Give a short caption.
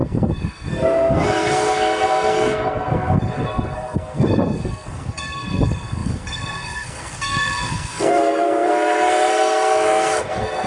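Steam locomotive whistle blowing the grade-crossing signal: long, long, short, long.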